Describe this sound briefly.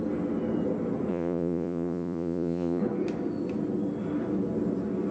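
Boat engine running steadily at a constant speed, with a deep, even drone.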